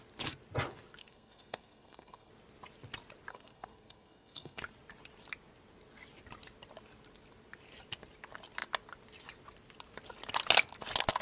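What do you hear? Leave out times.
Hands squeezing and kneading clear jelly slime, giving clusters of wet clicks and pops with quiet gaps between them.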